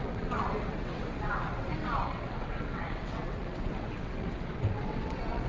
Buddhist Tzu Chi General Hospital, Taiwan - in the hospital
In the hospital lobby
Binaural recordings
Zoom H4n+ Soundman OKM II + Rode NT4
Hualian City, Hualien County, Taiwan, 24 February 2014